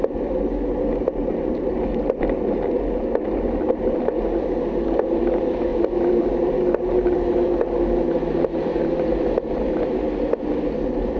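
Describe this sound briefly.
Bike rolling along a paved lane: a steady rumble and hum, with frequent small rattles and knocks.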